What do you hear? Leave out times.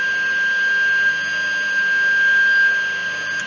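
Creality Ender 3D printer running a print: its motors whine in a steady high tone with lower tones that shift in pitch, over a steady hiss.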